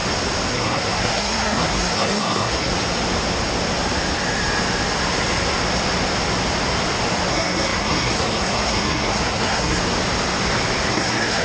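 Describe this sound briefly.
Water park ambience: a steady, even rush of running water.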